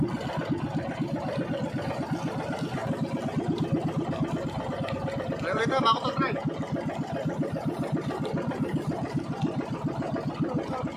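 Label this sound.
boat engine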